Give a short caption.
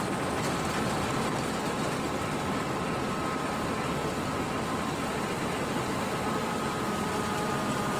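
Rice combine harvester running steadily as it cuts rice, heard from the driver's seat: a dense, even engine and machinery noise with a steady high whine.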